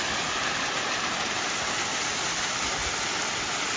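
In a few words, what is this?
water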